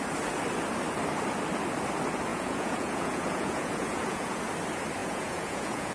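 Waterfall and rapids rushing close by, a steady loud wash of water noise. About six seconds in it cuts off suddenly, leaving a much quieter background.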